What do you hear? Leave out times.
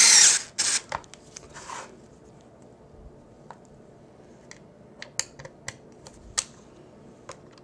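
Small cordless electric screwdriver driving a screw into a plastic battery-pack case.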